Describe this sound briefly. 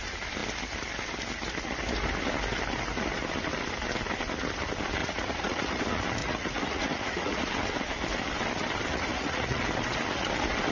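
Heavy rain falling on flooded, hail-strewn streets, a steady hiss.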